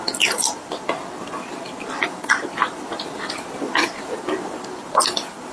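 Close-miked chewing of mooncake, with sharp wet clicks at irregular moments about a second apart and a bite near the end.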